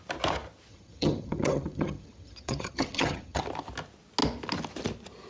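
Glass perfume bottle being capped and packed into its cardboard box on a dresser top: an irregular string of sharp clicks, taps and light knocks, dying away near the end.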